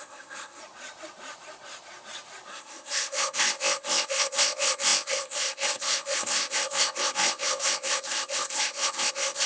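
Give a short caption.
Long-bladed hand saw cutting through a log in steady, rhythmic back-and-forth strokes, with a ringing note from the blade under the rasp of the teeth.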